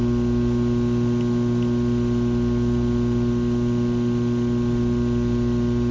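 Steady low electrical mains hum, a constant buzz with a ladder of evenly spaced overtones and no change in pitch or level.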